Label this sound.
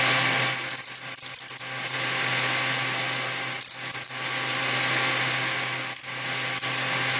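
plastic part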